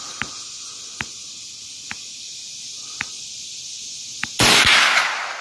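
.22 rifle fired once about four and a half seconds in: a single sharp crack with a fading echo. A few faint clicks come before the shot.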